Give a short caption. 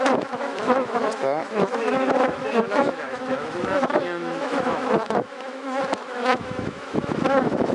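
A mass of honeybees buzzing loudly and continuously around an opened hive, many wingbeat tones wavering together, with a few sharp knocks.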